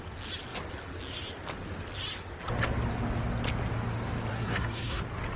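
Fly line swishing in short strokes as it is stripped in by hand, about one stroke a second at first and one more later, over running water. A low steady rumble of wind on the microphone joins about halfway through.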